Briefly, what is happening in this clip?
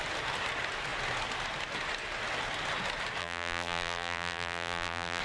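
Empty HO-scale model coal hopper cars rolling past on the track.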